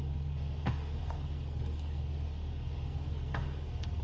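Two faint, short clicks about three seconds apart over a steady low hum of room tone.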